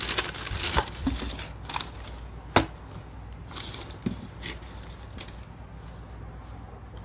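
Tissue paper rustling as a pair of small sneakers is handled out of a shoebox, then a sharp knock about two and a half seconds in and a couple of lighter taps as the shoes are set down on a table; after that only a low steady hum.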